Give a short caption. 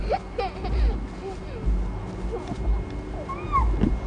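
Young children's distant shouts, calls and squeals as they play, over the steady background rumble and hiss of an old camcorder recording.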